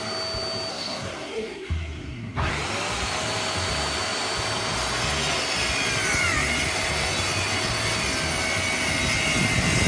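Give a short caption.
Plunge-cut track saw on an aluminium guide rail, run through its dust-extractor hose.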